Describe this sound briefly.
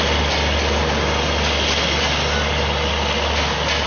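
Passenger train coaches rolling past, wheels clicking over rail joints, with a steady low diesel hum underneath. The sound fades slowly as the tail of the train goes by.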